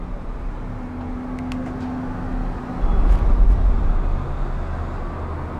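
Steady low rumble of a Disney Skyliner gondola cabin moving along its cable, heard from inside the cabin. It swells louder about three seconds in for a second or so, with a few faint clicks earlier on.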